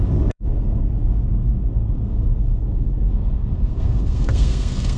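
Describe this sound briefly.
Steady low road and engine rumble heard inside a moving car's cabin.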